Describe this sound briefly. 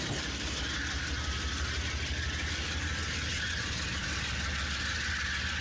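Amtrak GE Genesis P42DC diesel locomotive working hard with its passenger train.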